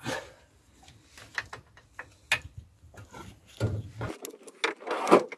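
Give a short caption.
Rover 75 front brake caliper being fitted by hand over the new pads and disc: scattered metal clicks and clanks.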